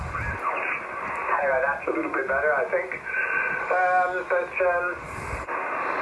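Yaesu FT-991A receiver audio on the 80-metre band in lower sideband while being tuned down the band: short snatches of single-sideband voices come and go over a low background hiss. The band noise is down to about S2 with the local mains power off.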